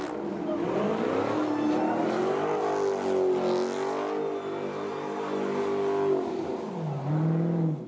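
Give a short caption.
A car engine revving hard and held at high revs while the car spins donuts, with tyres screeching.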